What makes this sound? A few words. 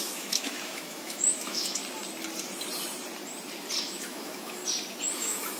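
bird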